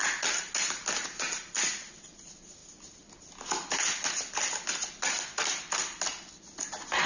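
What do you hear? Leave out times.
Tarot deck being shuffled by hand: spells of quick, rapid card slaps and flicks, several times over, with short pauses between.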